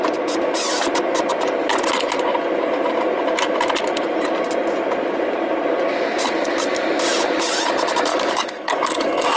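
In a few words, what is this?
impact driver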